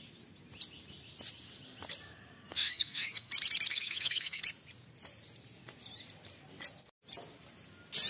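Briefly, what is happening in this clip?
Male olive-backed sunbird (sogon) singing.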